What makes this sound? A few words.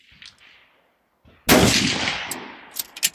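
rifle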